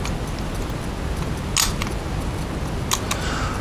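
ABUS 83MAR/45 Mariner padlock and its key being handled: one sharp metallic click about two seconds in, then a couple of faint clicks.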